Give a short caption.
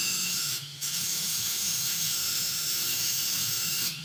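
DeWalt 20V cordless angle grinder cutting through a steel motorcycle exhaust pipe, a loud grinding with a steady high whine, easing off briefly a few times.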